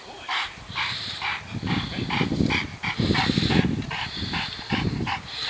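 A dog barking rapidly and steadily, about three barks a second. A louder low rumbling noise comes and goes from about one and a half seconds in.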